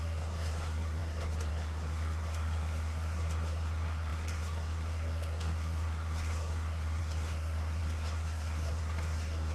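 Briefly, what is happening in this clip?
Tractor engine running steadily at a constant speed with a strong low hum while it pulls a side-delivery hay rake through cut hay, with faint light rattling from the rake.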